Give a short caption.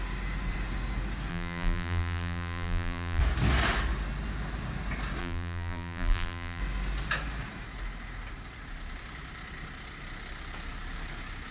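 Side-loading garbage truck's engine and hydraulic loading arm running as the arm empties a street bin and sets it back down, with rising and falling hydraulic whines and several loud metal bangs and clatters.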